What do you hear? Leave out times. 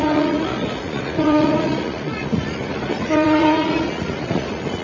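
Train air horn blowing.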